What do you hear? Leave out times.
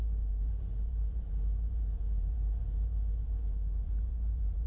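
GAZelle Next (GAZ-A65R52) minibus driving, heard from inside the passenger cabin: a steady low rumble of engine and road noise.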